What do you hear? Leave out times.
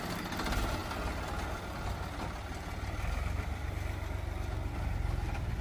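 HMT 3522 tractor's diesel engine idling steadily, a low even rumble.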